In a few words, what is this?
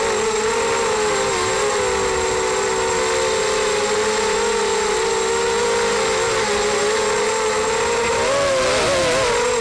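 quadcopter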